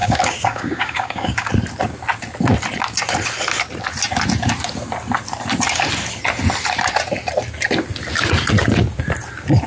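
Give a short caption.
Boxer dog eating from a steel bowl: irregular bites and chewing.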